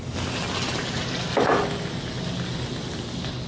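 Butter melting and sizzling faintly in a stainless steel frying pan over a gas flame, with one sharp knock about one and a half seconds in.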